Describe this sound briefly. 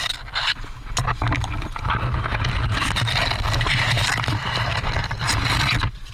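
Leafy branches scraping and rustling right against a helmet-mounted camera as the climber pushes through dense foliage, with knocks and rubs of hands and body on the rock. The close scraping noise runs dense and loud.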